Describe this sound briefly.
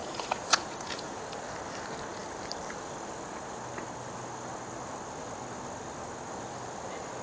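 Steady, high-pitched chorus of insects such as crickets.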